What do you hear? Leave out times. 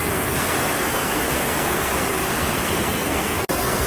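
Close-up rush of a wide artificial waterfall pouring down a rock wall and splashing into the basin below: a steady roar of falling water.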